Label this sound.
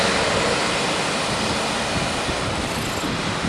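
jet engine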